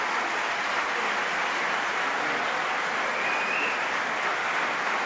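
Concert audience applauding steadily, a large crowd clapping.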